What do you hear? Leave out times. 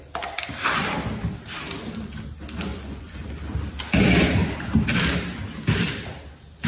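Plastic bottles and a cardboard box being handled on a concrete floor: irregular knocks, scrapes and rustles.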